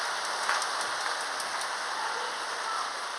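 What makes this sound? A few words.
audience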